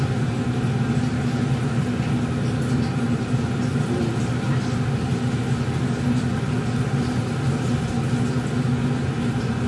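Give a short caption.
Kitchen range hood exhaust fan running, a steady hum over an even rush of air.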